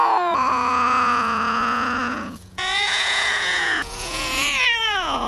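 Cats yowling at each other in a territorial standoff: a run of long, drawn-out wails, one after another, with a call sliding down in pitch near the end.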